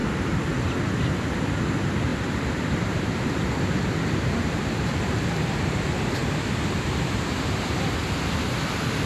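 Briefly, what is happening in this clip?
Steady, loud rush of wind buffeting the microphone.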